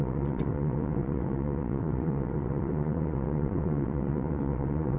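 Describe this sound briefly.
Steady cabin noise of an Airbus A321neo in flight: the drone of its CFM LEAP-1A engines and rushing airflow, with a steady hum.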